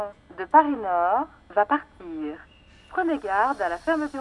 Gare Etaples Le Touquet, Pl. de la Gare, Étaples, France - Gare ferroviaire d'étapes-Le Touquet
Gare ferroviaire d'Étaples - Le-Touquet
ambiance sur le quai - départ et arrivée des trains et annonces